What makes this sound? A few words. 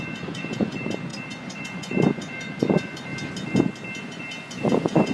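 crossing bell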